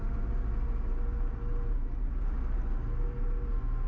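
SAME Silver 100.4 tractor's four-cylinder diesel engine running steadily as the tractor drives in its top gear, heard from inside the cab. A low, even drone carries a few faint whining tones above it.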